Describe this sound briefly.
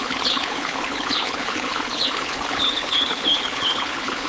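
Water trickling steadily.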